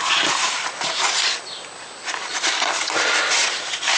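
Fabric pocket organizer being handled: cloth rustling and rubbing, a short lull, a few light clicks and taps, then a brief louder rustle near the end.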